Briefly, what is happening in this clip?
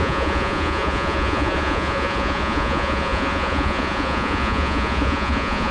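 Truck's rear wheels, driveline and chassis dyno rollers coasting down in neutral, a whine that falls slowly in pitch, over the steady idle of the first-generation Cummins diesel. This is a parasitic-loss coast-down run.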